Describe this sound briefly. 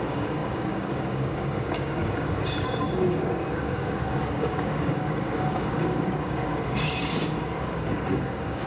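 Two four-axle GE B39-8E diesel locomotives rolling slowly past close by, their V12 engines running with a steady rumble.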